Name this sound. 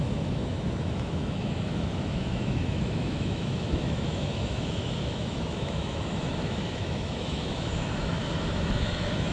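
jet engine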